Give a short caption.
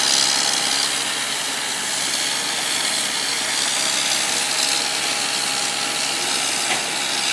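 Truxor DM 5000 amphibious tool carrier running across water, its engine droning steadily over the splash and churn of water thrown up at its rear.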